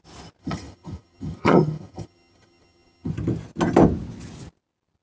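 Hand tools working wood at a workbench: a knife cutting in at the corner of a lap joint with light scrapes and clicks, a sharp knock just under one and a half seconds in, a second of quiet, then more scraping and another knock about three and a half seconds in.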